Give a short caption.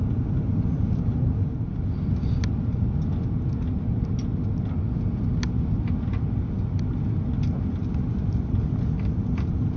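Steady low rumble of engines and airflow heard inside the cabin of a four-engine Airbus A340 airliner on approach, with a few faint clicks.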